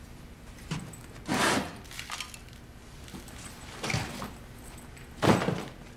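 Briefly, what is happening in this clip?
Hand tools working wood.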